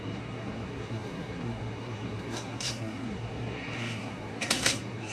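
A steady mechanical hum with a few small sharp clicks and ticks from hands handling small objects, loudest in a short cluster about four and a half seconds in.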